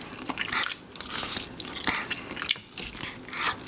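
Chewing and mouth sounds of people eating fried chicken coated in spicy sauce: irregular small clicks and smacks, with no steady sound underneath.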